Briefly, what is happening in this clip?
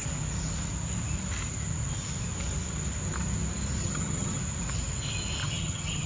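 A steady high-pitched insect buzz.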